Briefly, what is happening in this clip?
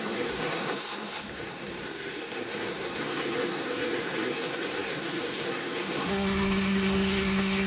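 CNC milling machine roughing a metal block with a long end mill under coolant spray: a steady spindle and cutting noise over a hiss.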